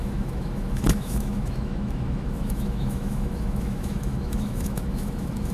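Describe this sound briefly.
Steady low mechanical hum with a faint hiss, picked up by a falcon nest-ledge webcam's microphone.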